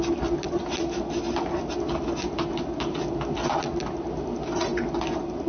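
Metal knife and fork clicking and scraping against a plastic takeout container while cutting food: a scatter of light clicks, the loudest about half a second in and a pair around three and a half seconds in.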